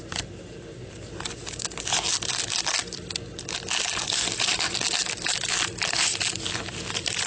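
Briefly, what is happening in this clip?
A few light clicks.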